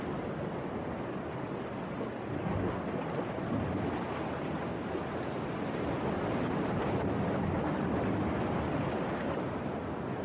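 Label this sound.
ocean surf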